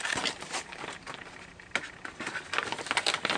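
Clear plastic zip bag and paper sheet crinkling and rustling as they are handled, in short irregular crackles that grow busier in the second half.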